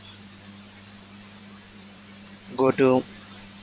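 Steady low electrical hum and faint hiss of a recording setup, with a brief spoken word or two about three seconds in.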